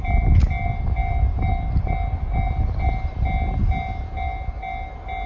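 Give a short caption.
Japanese level-crossing warning bell ringing in quick, evenly repeating strokes, signalling an approaching train.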